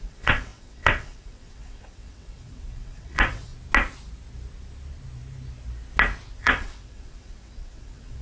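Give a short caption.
Tok sen massage: a wooden mallet strikes a wooden peg pressed on the shoulder and upper back.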